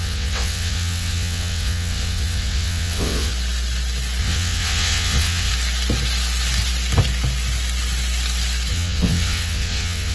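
Sliced mushrooms with onion and garlic sizzling in oil in a stainless steel pan, stirred with a spoon-spatula that taps and scrapes against the pan now and then, over a steady low hum.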